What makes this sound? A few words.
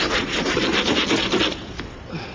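scraping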